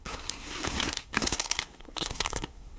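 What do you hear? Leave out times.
Plastic snack packaging crinkling and tearing, with dry hamster treats being handled and tipped into clear plastic containers: a dense run of sharp crackles and clicks.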